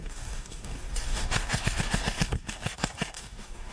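Airsoft rifle firing a full-auto burst, a rapid run of sharp cracks at about ten shots a second lasting a little over two seconds, starting about a second in.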